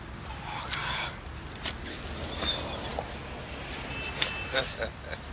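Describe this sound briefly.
Steady low rumble inside a car cabin.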